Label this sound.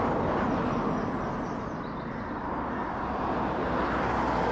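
road traffic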